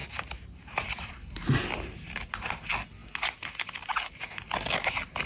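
Plastic blister packaging crackling and crinkling in the hands as it is worked loose from its card backing, in irregular small clicks and crackles.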